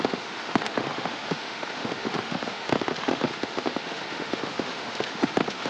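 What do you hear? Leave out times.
Heavy rain falling steadily on forest foliage and a wet path, with many sharp close drop hits.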